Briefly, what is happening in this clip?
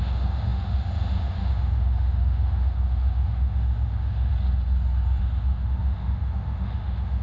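Empty coal train of hopper cars rolling past.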